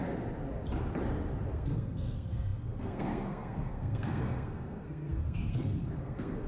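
Squash rally: the ball smacking off rackets and walls about once a second, with short squeaks of court shoes on the wooden floor.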